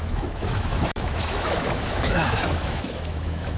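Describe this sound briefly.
Outboard boat engines idling with a steady low hum, under wind on the microphone and the wash of open water.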